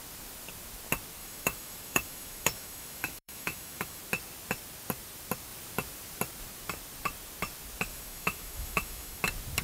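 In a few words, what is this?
knife cutting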